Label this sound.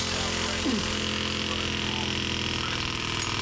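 impact wrench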